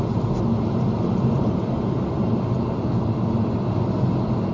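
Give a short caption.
Car cabin road noise.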